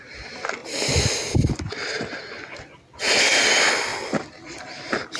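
A hiker's heavy breathing while climbing: long, loud exhales about every two seconds, with a few low thuds of footsteps on the trail.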